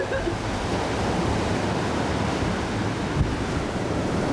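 Steady, even rushing noise, with a brief bit of a voice at the very start.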